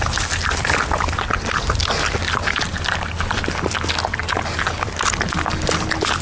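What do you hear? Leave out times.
A macaque eating: irregular small clicks and crunches of chewing and handling food.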